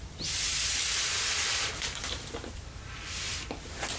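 Air blown through a drinking straw onto wet acrylic paint: a breathy hiss lasting about a second and a half, a sharp click, then a shorter, fainter puff near the end.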